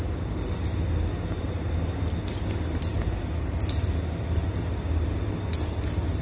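Light, scattered ticks and scuffs of a kitten's paws and a string toy striking a tiled floor as the kitten pounces on the string, over a steady low hum.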